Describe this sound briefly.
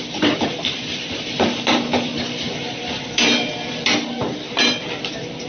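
A spatula knocking and scraping against a steel kadai as a ground-spice masala (ginger-garlic, onion, cumin, coriander, turmeric and chilli) is stirred and fried, over a soft sizzle. Several sharp clanks ring briefly.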